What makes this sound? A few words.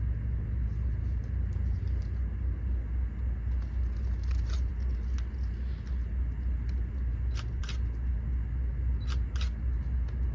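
freight train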